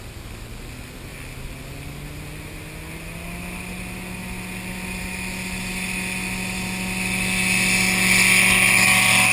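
Engine and propeller of a newly built Zenith light aircraft throttling up to takeoff power: the pitch rises two to four seconds in, then settles into a steady drone that grows louder as the plane rolls closer on its takeoff run.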